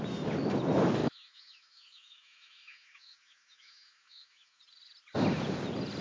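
Rough, noisy footsteps of a walker on a stony hill path. After about a second and a half they drop away to near silence with faint bird chirps, and they return near the end.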